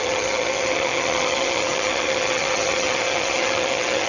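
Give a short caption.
Electric air blower switched on.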